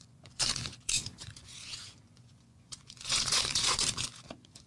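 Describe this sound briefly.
Trading card packaging being torn open and crumpled in about six separate rasping rips.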